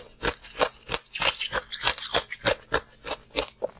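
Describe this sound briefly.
Close-miked crunching of ice cubes being bitten off a frozen sheet and chewed: a dense, unbroken run of sharp cracks and crackles.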